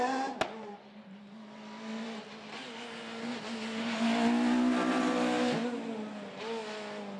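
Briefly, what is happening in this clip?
Rally car engines revving hard on a tarmac stage. The pitch climbs and drops again and again with gear changes and corners.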